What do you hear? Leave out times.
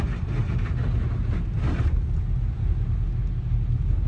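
Inside a moving car on a wet, slushy street: a steady low rumble of the engine and tyres on the wet road.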